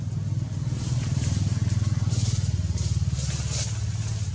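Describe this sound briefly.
Engine of a passing motor vehicle.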